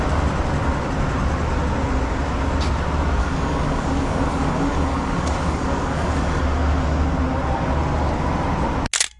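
Steady low rumble of outdoor noise, cut off by a sharp click about nine seconds in, after which the sound drops out completely.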